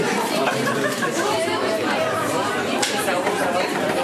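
Crowd chatter: many people talking at once, no single voice standing out.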